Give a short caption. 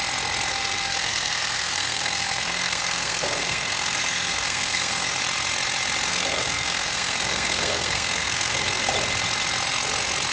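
Hammer drill boring into concrete, running steadily and without a break.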